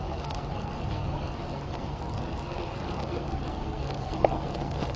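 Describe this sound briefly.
Baitcasting reel being wound in by hand over a steady low rumble.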